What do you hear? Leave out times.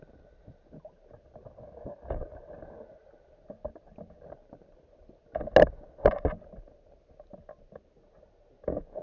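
Muffled underwater water noise picked up by a submerged camera.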